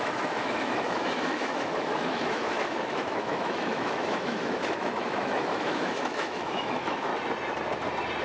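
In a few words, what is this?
train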